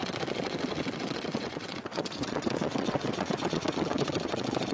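Mounting screws being turned out of a steel TV wall bracket with a tool: a steady, fast mechanical rattle that runs without a break.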